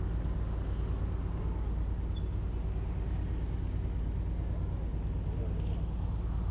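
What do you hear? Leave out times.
A steady, low engine rumble, like a motor vehicle running at idle.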